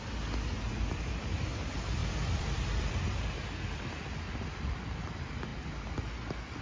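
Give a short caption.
A steady rush of water: a tiered fountain spilling into its basin, mixed with rain and the hiss of cars on the wet street.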